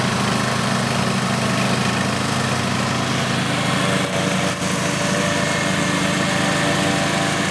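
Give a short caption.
Ride-on lawn mower with a front cutting deck, its small engine running steadily while mowing.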